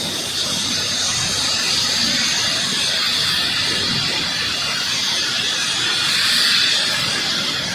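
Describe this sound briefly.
Airbus H135 helicopter running on the ground.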